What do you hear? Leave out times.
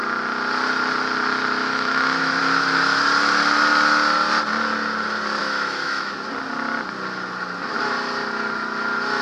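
Ford Galaxie 427 V8 race engine heard from inside the cabin under hard acceleration, its pitch rising and dropping back several times.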